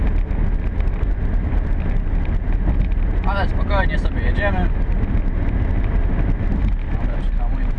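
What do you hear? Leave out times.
Steady engine and road noise inside a small car driving on a city road, with a voice heard on and off over it.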